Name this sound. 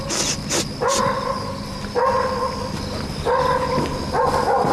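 dog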